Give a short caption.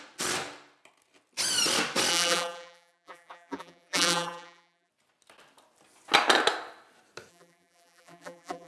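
Cordless drill-driver running in several separate bursts.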